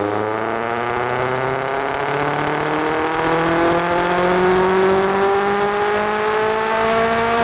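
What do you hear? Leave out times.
Subaru WRX's turbocharged flat-four making a full-throttle pull on a chassis dyno.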